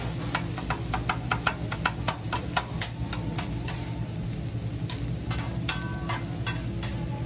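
Metal spatula and fork clacking rapidly against a hibachi flat-top griddle as fried rice and egg are chopped and mixed, several strikes a second at first, then sparser, with a few ringing metal clinks, over a steady low hum.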